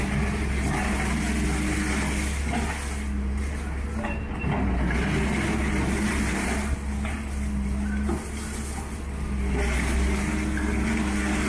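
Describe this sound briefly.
Doosan wheeled excavator's diesel engine running steadily under load. Several times the bucket pulls down the walls, and broken concrete and brick crash and scrape into the rubble.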